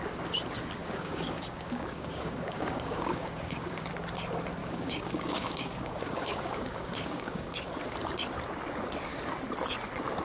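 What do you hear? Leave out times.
Sea water lapping and washing at the shore.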